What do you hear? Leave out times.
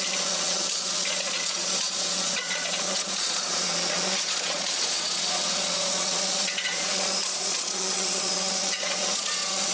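A 3 HP double-chamber electric masala grinder (pulverizer) running under load while it grinds whole dried turmeric roots into powder: a steady motor hum under a dense crackle of the hard roots being crushed.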